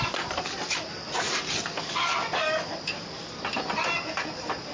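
Chickens clucking in short, repeated calls, mixed with sharp metal clicks and knocks from motorbike clutch parts and tools being handled.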